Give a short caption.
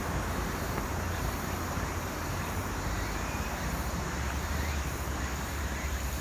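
Outdoor ambience on a walk through woodland in summer: a steady insect hum over a low rumble.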